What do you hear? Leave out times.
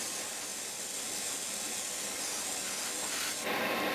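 Airbrush spraying paint: a steady hiss of air and spray, with a spray booth's exhaust fan humming underneath.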